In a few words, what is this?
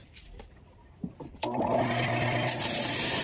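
disc sander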